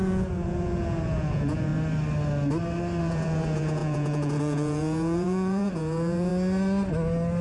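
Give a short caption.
KTM EXC 125's single-cylinder two-stroke engine, fitted with an HGS exhaust, running under throttle from the rider's seat. Its pitch swings up and down with the throttle, with several sudden steps in pitch.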